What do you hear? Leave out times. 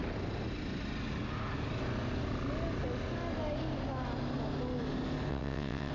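Motorcycle engine running at road speed with wind buffeting the microphone.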